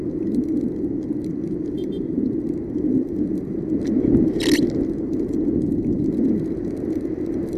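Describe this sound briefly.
Steady riding noise from a Yamaha NMAX scooter on a wet road, heard through a camera mounted on the scooter.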